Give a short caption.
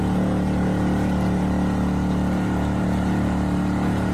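Small outboard motor running at a steady, unchanging speed, driving a canoe along: a constant low engine hum.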